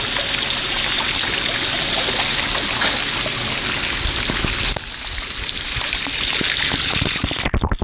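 Pool water rushing and churning against an action camera held at the water's surface, dropping off about four and a half seconds in, then a quick run of sharp splashes and knocks near the end as the camera bobs through the surface.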